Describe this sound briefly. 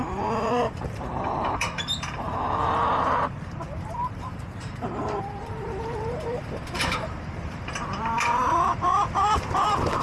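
A backyard flock of hens clucking and calling: drawn-out calls mixed with runs of short clucks, and a couple of sharp clicks.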